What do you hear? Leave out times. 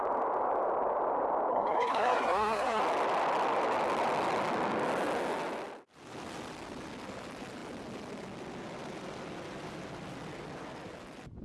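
Missile rocket motors at launch: a steady rushing roar of exhaust, heard in three cut-together clips.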